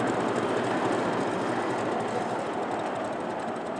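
1-inch-scale live steam locomotive running with riders aboard: a steady, rapid rush of exhaust and wheel-on-rail noise, growing fainter toward the end as it pulls away.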